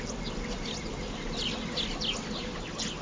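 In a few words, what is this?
bird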